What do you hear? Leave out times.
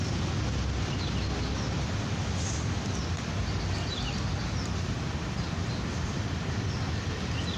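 Steady low outdoor rumble.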